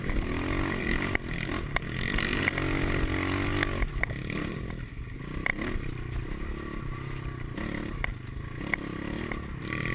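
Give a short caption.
Four-stroke single-cylinder pit bike engine revving up and down over and over as it is ridden along a bumpy dirt trail, with frequent sharp rattles and knocks from the bike jolting over the ground.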